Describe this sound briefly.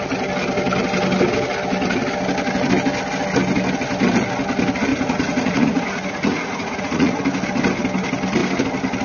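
Mandy Piko toy washing machine running its wash: its small electric motor hums steadily as the drum turns the wet laundry, with scattered faint ticks.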